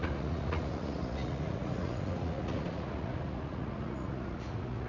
Tehran, Shahid Motahari St, No., Iran - Traffic